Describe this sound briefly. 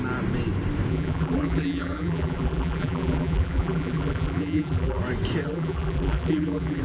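Steady road and engine noise of a car driving at speed, heard from inside the cabin as a continuous low rumble.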